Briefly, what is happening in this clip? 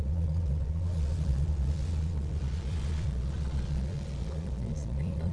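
Steady low rumble inside a moving gondola cabin as it rides down the cable.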